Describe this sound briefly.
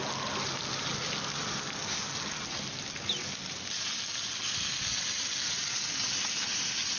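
Tacos frying on a flat-top griddle.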